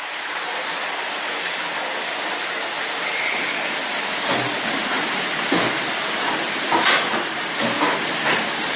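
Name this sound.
stamper battery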